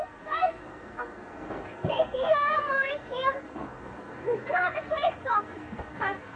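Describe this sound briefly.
Young children's voices, high-pitched calls and shouts on and off while they play, with a few short knocks.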